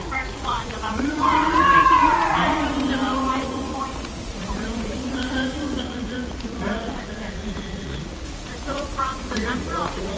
beijing, temple of heaven, mann singt
recorded in the evening nov 07, close afer dawn, in between the two main temple buildings. voices of a man singing and a distant voice repeatively shouting
international city scapes - social ambiences and topographic field recordings